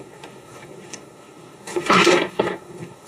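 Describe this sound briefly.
Handling noise from adjusting the iPad camera setup: small clicks and taps.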